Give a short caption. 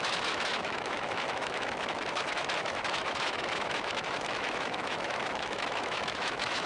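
Steady wind rushing over a handlebar-mounted camera's microphone on a fast road-bike descent.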